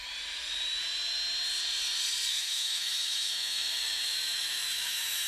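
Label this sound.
power tool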